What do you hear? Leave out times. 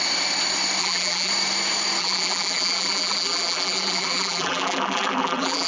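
Heavy trucks' diesel engines running slowly through a steep hairpin.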